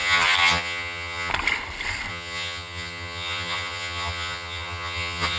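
Whitewater rushing and splashing against the side tube of an inflatable raft close to the microphone, with one loud splash about half a second in and a few smaller ones later.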